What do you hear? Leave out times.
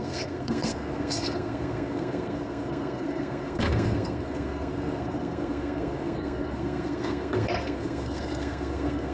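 A metal spoon knocking and scraping dumpling dough out of a stainless steel mixing bowl.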